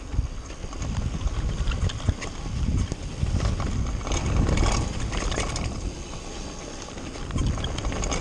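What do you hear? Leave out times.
Mountain bike descending a rough dirt trail at speed: tyres crunching over gravel and rock, with a constant run of knocks and rattles from the bike, under heavy wind rumble on the body-mounted camera's microphone. The loudness surges and eases with the terrain.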